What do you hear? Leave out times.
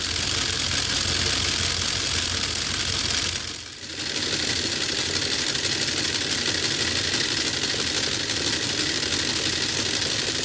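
Lego Technic V10 engine model turned by a single Power Functions M motor: plastic pistons, crankshaft and gears clattering in a fast, steady rattle.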